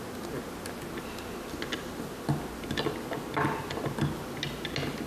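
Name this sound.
plastic toy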